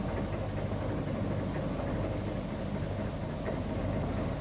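An engine running steadily with a low hum, slowly getting louder.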